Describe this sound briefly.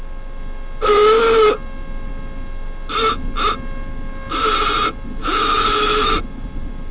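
Small electric pan-and-tilt motors of a remote-control magnetic roof spotlamp whining as the lamp is moved about: a run of short stop-start bursts.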